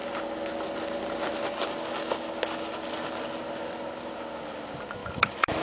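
Jeep Wrangler JK engine running at a low, steady speed as it crawls over rock, with scattered small knocks and two sharp clicks near the end.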